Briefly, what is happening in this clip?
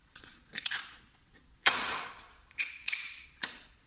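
Aluminium snap frame's spring-loaded edge profiles being pressed and flipped by hand, giving a series of sharp clicks and snaps at irregular intervals, some in quick pairs.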